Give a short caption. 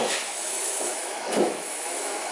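Short metallic knocks and clicks of windscreen wiper arms being handled and fitted onto a VW Bay Window campervan. There are a few in a row.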